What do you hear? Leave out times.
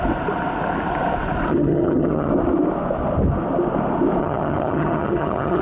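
Muffled underwater noise picked up by a submerged action camera: a dense, steady rumble of water.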